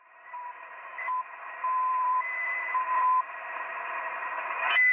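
Shortwave radio receiver hissing with narrow, band-limited static, as heard in sideband mode. Plain steady tones at two pitches, one about twice the other, come and go several times over it. The loudest tone comes near the end.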